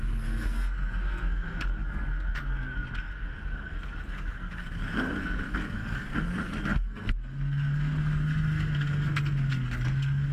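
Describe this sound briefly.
Six-cylinder engine of a 2003 Ford Taurus race car, heard from inside the cabin, running with its pitch stepping up and down several times.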